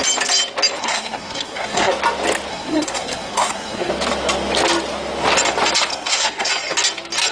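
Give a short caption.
Bobcat mini excavator's diesel engine running, with repeated sharp clanks and scrapes from the bucket working stony soil.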